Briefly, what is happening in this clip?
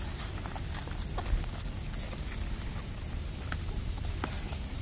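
Doe rabbit chewing fresh green leaves close to the microphone: a run of small crisp clicks and soft rustles.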